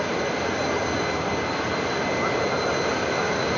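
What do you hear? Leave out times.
Steady jet turbine noise on an airport apron: an even rushing sound with several high, constant whining tones running through it, unchanging throughout.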